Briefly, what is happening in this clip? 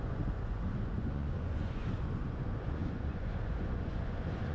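Car driving at a steady speed: an even rumble of engine and tyres on the road with a faint steady hum above it.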